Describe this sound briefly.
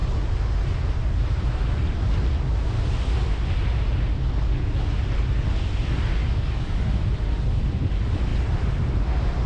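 Steady wind buffeting the microphone over the rush of water from a Staten Island ferry under way.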